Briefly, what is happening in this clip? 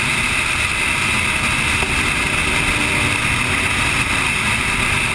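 Sport motorcycle at speed on a track, heard over a steady rush of wind.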